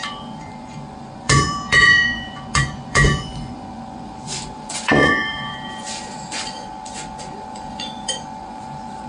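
Blacksmith's hammer striking on the anvil: four ringing metallic blows in two quick pairs, then a fifth about two seconds later, over a steady hum.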